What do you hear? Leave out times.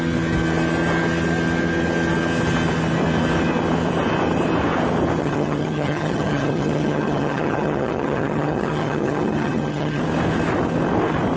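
Speedboat engine running steadily at speed, with wind on the microphone.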